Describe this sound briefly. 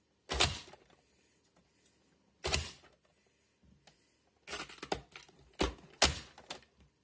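Hand-pressed plastic vegetable dicer.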